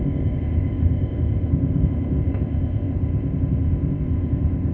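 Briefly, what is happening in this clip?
Airliner's jet engines at takeoff power, heard from inside the cabin: a loud, deep rumble with a steady high whine, as the plane rolls down the runway and lifts off.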